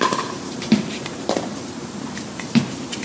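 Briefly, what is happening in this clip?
Tennis rally.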